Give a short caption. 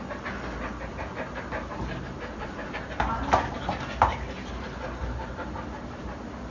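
Bakharwal puppy panting and gnawing on a braided toy, a steady run of small clicks and breathing.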